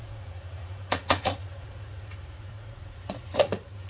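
Kitchen utensils knocking on a plastic blender jar as yogurt is spooned in and the lid is fitted: three quick clicks about a second in and three more near the end, over a low steady hum.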